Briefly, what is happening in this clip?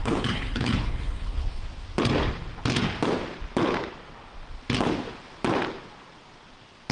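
Fireworks going off: a rapid, irregular series of sharp bangs as shots fire and burst, over a continuous hissing crackle.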